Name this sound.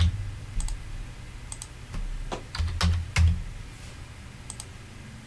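computer mouse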